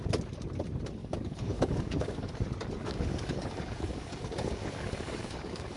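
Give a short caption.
Irregular sharp knocks on a fibreglass boat deck over a low rumble of wind and boat noise.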